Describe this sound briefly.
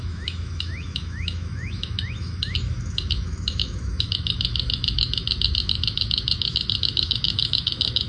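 Insects calling in a fast pulsing buzz.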